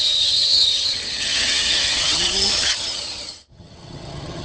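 Two-speed AGP tile core drill running in first gear while its 40 mm diamond core bit cuts dry into wall tile, with the hiss of the dust extractor drawing through the suction guide. The motor's hum drops slightly about a second in as the bit takes load. It cuts off suddenly, and a duller low rumble follows near the end.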